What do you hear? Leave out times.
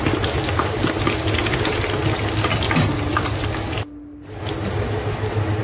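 Eggplant slices shallow-frying in hot oil in a pan.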